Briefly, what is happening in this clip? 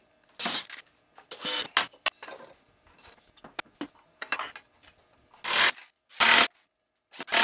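Wooden chair slats being handled and slid into place on a wooden frame: a series of short rubbing and knocking sounds with quiet gaps between them.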